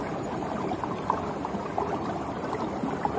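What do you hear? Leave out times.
A winter brook's water flowing under ice, running steadily without a break.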